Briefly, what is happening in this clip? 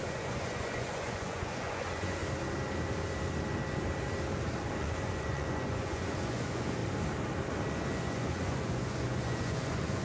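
Motorboat under way: the engine runs at a steady hum while water rushes past the hull, with wind buffeting the microphone.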